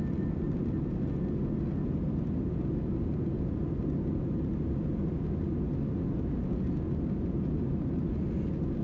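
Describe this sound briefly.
Steady cabin noise inside an Airbus A320-200 airliner: an even, deep rumble of engine and airflow that does not change in level, from its IAE V2500 turbofans.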